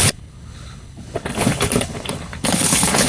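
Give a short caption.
Charcoal pouring from a bag into a metal chimney starter.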